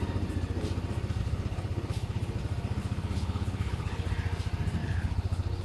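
Yamaha NMAX scooter's single-cylinder engine idling steadily with a fast, even putter, just after being started.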